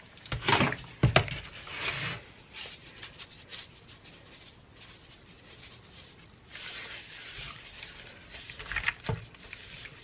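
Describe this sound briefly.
Gloved hands rubbing and handling a raw, seasoned whole chicken on a metal sheet pan: irregular soft rubbing with scattered small clicks and knocks.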